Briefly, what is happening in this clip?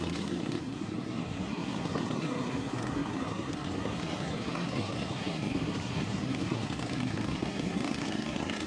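Motorcycle engines running steadily: a continuous low engine drone that holds an even level throughout.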